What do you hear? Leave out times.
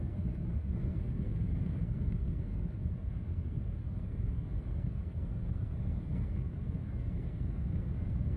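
Steady road noise and wind rushing into the cabin of a moving car, buffeting the phone's microphone.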